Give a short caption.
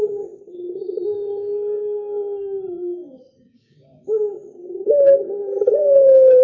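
Caged collared dove (derkuku) cooing in long drawn-out coos.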